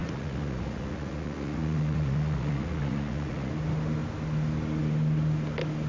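Steady low hum as a narrow-gauge electric railcar slowly approaches, with a short sharp sound near the end.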